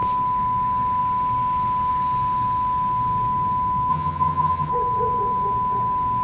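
A steady, unchanging single-pitched beep from a television set showing the broadcast test card after the programmes have ended.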